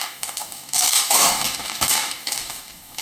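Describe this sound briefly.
Magic: The Gathering cards being handled and flipped through.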